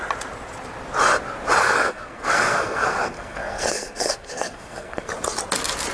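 A man eating hot beef stew from a wooden spoon, with several short breathy slurps and sucks of air between about one and four seconds in.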